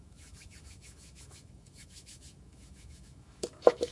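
Fingers rubbing and smoothing damp clay along the seam of a slab-built vase in short repeated strokes that fade out in the first couple of seconds. Near the end comes a sharp knock, then a quick run of taps.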